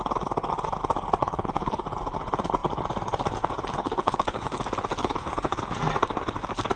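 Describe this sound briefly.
Coconut water boiling violently under molten metal poured into a coconut.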